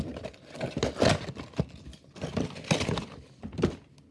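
Cardboard toy box being handled and turned over close to the microphone: irregular knocks, bumps and rustling of the box.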